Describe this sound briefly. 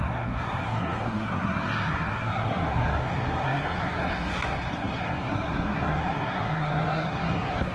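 Several car engines lapping a race circuit, their pitch rising and falling over and over as the cars accelerate and shift gear.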